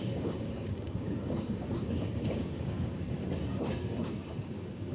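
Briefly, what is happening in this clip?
Brahmaputra Mail's passenger coaches rolling past at speed, the wheels clattering rhythmically over the rail joints.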